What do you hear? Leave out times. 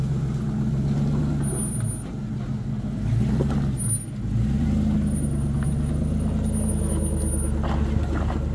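A 4x4's engine running under load on an off-road climb, its pitch rising and falling several times as the throttle is worked.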